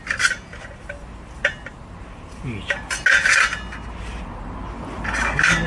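Stainless-steel wood stove parts scraping and clinking as they are handled: a few short metallic scrapes and clicks, the loudest cluster about three seconds in and another near the end.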